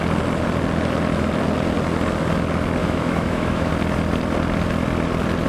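Royal Enfield Meteor 350's single-cylinder engine running steadily under load in fifth gear on an uphill climb, held there without a downshift, over steady wind noise.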